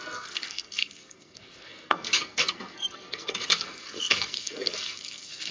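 A small terracotta pot being washed at a hand pump: water splashing from the spout, with a string of sharp clinks and knocks from the pot and the pump's iron handle.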